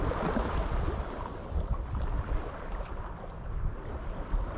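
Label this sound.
sea waves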